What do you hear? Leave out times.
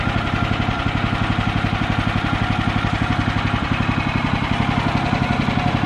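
Woodland Mills HM130MAX band sawmill running steadily, its gas engine driving the band blade through a log.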